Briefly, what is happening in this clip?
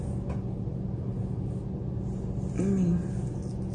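Steady low hum of a home heater running, with a few faint light clicks and scrapes as a metal bottle-opener tool is handled over a scratch-off lottery ticket.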